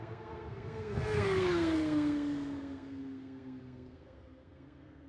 West Kingsdown, UK - British Superbikes 2004 ... qualifying two ...
British Superbikes ... qualifying two ... Dingle Dell ... Brands Hatch ... one point stereo mic to mini disk ...